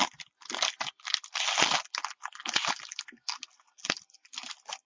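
Foil trading-card pack torn open and crinkled by hand: a run of irregular crackling rips, loudest at the start and about one and a half seconds in, dying away near the end.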